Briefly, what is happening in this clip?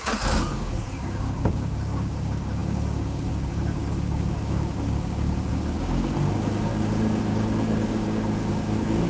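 A short alarm beep at key-on.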